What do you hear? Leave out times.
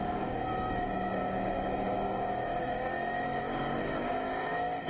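Apexocet race car's engine heard from the open cockpit at speed on track, the revs repeatedly falling and climbing through corners and straights.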